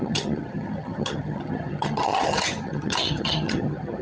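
Plastic toy gun being handled and loaded: scattered sharp clicks and rattles, with a denser, louder clatter about two seconds in.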